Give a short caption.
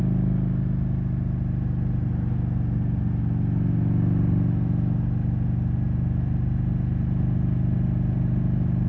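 A 2007 Harley-Davidson Road King's 96-cubic-inch V-twin, breathing through Rush Big Louie mufflers, pulls away.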